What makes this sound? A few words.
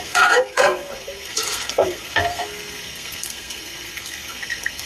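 pouring wax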